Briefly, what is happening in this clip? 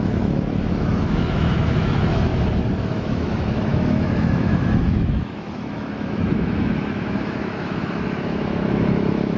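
Jet airliner engines running at low power as the aircraft taxis across the airfield.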